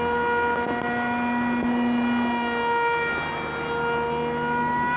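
Motor and propeller of a homemade foam delta-wing RC plane whining in flight overhead, its pitch stepping up and down. A few sharp clicks come about a second in.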